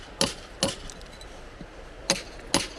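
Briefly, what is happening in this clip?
Mallet striking a chisel held against rock, chiselling out a fossil.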